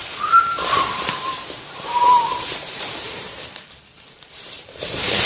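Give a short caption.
Yorkshire terrier puppy scuffling against a hand on a wooden floor.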